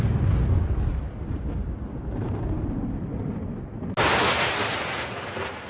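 Two deep booming hits: the first at the very start, with a long rumble that slowly fades, and a second, brighter hit about four seconds in that also fades away.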